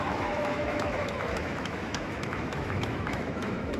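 An audience applauding, with individual claps standing out sharply against the general clapping and crowd voices mixed in.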